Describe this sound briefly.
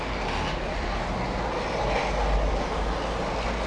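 Märklin model train running along its track: the steady running noise of its small electric motor and its wheels rolling on the rails.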